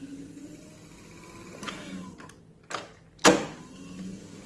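Studer A807 reel-to-reel tape transport winding tape, the reel motors whirring with a slight rise and fall in pitch. A small click near three seconds in is followed straight after by a loud sharp clack, and the whirring then runs on.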